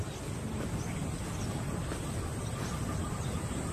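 Outdoor bush ambience: a steady high-pitched insect drone over a low rumble, with a few faint ticks.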